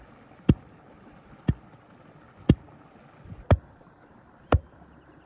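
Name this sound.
knocking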